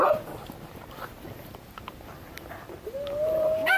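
Small dog giving a short yip just after the start, then a long, steady, high whine from about three seconds in, broken by another short yip near the end.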